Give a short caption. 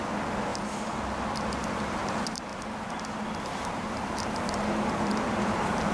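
Steady background noise with a low hum, over which rigid cardboard watch boxes give small scattered clicks and taps as their lids and sleeves are handled.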